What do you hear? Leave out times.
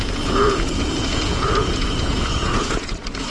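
Santa Cruz Bullit electric mountain bike riding down a rough dirt trail.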